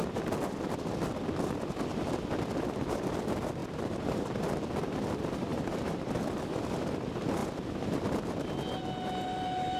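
Double-headed SBB steam locomotives C 5/6 2978 and A 3/5 705 working a train, a loud, steady rush of exhaust and running noise mixed with wind on the microphone. Near the end a locomotive steam whistle starts sounding one steady note.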